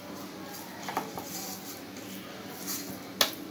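Oiled hands patting and rubbing a ball of naan dough in a stainless steel bowl: faint soft pats and knocks, with one sharp click against the bowl just before the end.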